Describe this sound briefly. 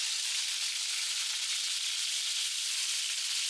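Oxtail pieces browning in hot oil in a pot, sizzling and spitting in a steady hiss.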